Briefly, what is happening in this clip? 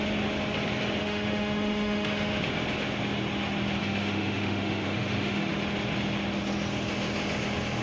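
Truck-mounted rice thresher running steadily under load: a loud engine-and-drum hum that drifts slightly in pitch, over a constant hiss.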